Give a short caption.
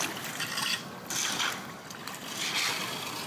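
Splashing and sloshing in shallow street floodwater as hands and rakes work through it and drag wet leaves, with scraping along the pavement. The water noise comes in uneven surges.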